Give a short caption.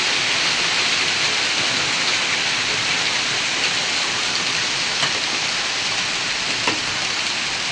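Hailstorm: a steady, dense hiss of hailstones pelting the ground, with sharp clicks of single stones striking now and then.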